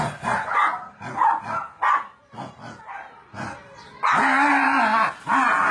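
Shih tzu puppy barking and yipping in a quick run of short calls, followed about four and a half seconds in by a loud drawn-out cry lasting about a second, then a shorter one.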